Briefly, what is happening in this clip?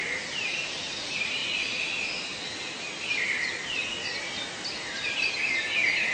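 Wild birds calling and chirping over one another in a steady stream of short, overlapping calls, over a constant background hiss of outdoor ambience.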